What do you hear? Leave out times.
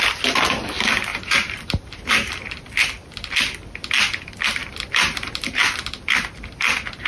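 A cable being fed through a split plastic cable hose.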